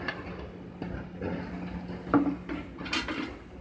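Large perforated metal ladle knocking against an aluminium cooking pot as boiled chickpeas are scooped out of their water and tipped into a metal bowl. It gives several sharp knocks and a louder rattling clatter about three seconds in, over a steady low hum.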